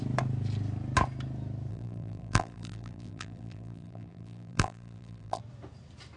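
Sharp knocks of steel and wood at irregular intervals, about five of them, as an adjustable wrench is worked on the clutch nut of a Yamaha Mio's CVT clutch assembly to tighten it. A low steady hum sits underneath and fades toward the end.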